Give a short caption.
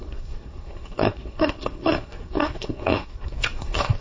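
Close-miked chewing, with frequent short crunches of crisp fried fish being eaten.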